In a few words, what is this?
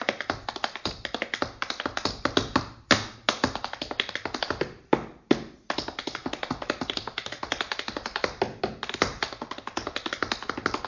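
tap shoes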